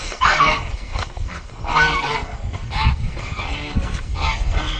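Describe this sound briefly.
Domestic geese honking over and over, short nasal calls following one another throughout.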